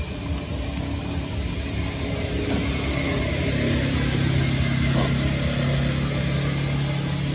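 Steady low engine hum with a few low tones, growing louder from about two and a half seconds in and easing off near the end.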